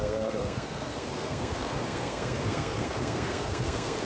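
River water rushing steadily over a small weir and down rocky rapids.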